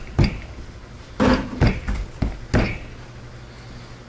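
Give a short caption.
Hammer blows on a steel tube used as a driver, tapping a tight-fitting part down onto a tool and cutter grinder spindle. It starts as a dozen or so scattered single blows.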